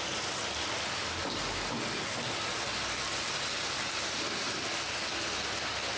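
Chicken strips and sliced vegetables sizzling steadily in a frying pan as they brown, stirred with a silicone spatula that knocks lightly against the pan a few times about one and a half to two and a half seconds in.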